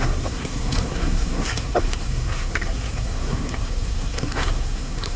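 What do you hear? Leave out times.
Close-miked gum chewing: irregular wet mouth clicks and smacks.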